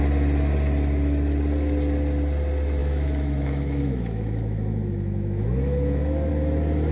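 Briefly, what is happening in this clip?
Engine of a Manitou truck-mounted forklift running close by, its speed dropping and picking back up several times as it works.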